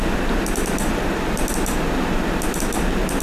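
Computer mouse button clicks in quick clusters, double-clicks opening one folder after another, repeated several times over a steady low background hum.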